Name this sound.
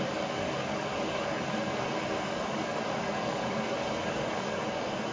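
propane burner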